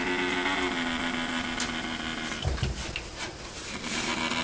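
Spotted genet growling low and steady with an object held in its mouth, with a few sharp clicks about two to three seconds in.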